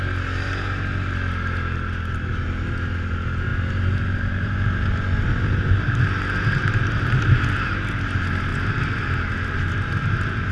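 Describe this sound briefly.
Off-road vehicle's engine running steadily while riding through snow, heard from the seat with wind on the microphone.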